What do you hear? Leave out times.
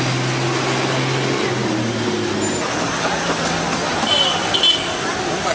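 Busy street din of motor traffic.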